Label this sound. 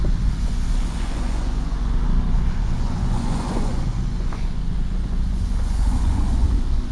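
car engine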